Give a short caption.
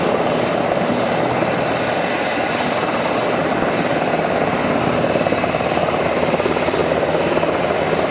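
Helicopters running: steady, loud rotor and turbine noise.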